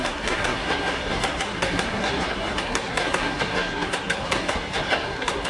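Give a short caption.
Freight wagons (gondolas and grain hoppers) rolling past, their wheelsets clattering over the rail joints in a fast, continuous clickety-clack over a heavy rumble, with a thin steady ringing tone above.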